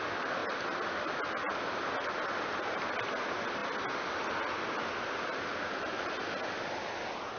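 Steady rush of shallow river rapids running over rocks.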